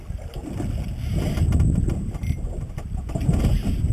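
Wind buffeting the microphone on a small open boat at sea: a steady low rumble, with a few light clicks.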